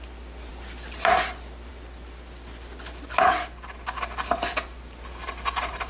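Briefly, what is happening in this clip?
A wide-bladed knife slicing cooked pork shoulder on a cutting board.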